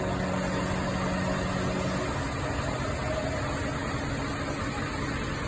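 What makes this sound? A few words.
fire engine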